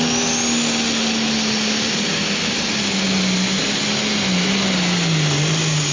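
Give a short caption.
Turbocharged diesel engine of a John Deere Pro Stock pulling tractor running hard under load.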